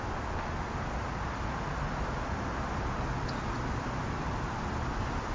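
Steady outdoor ambience: an even hiss over a low rumble, with no distinct events.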